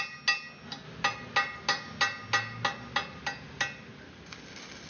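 Hand hammer striking the red-hot end of a truck's steel front axle, about three ringing metallic blows a second, stopping about four seconds in. A steady hiss follows near the end.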